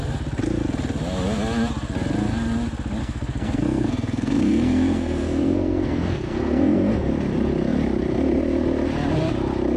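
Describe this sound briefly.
Off-road dirt bike engine heard close up from the bike itself, revving up and down over and over as it picks its way along rough trail, with the machine rattling over the ground.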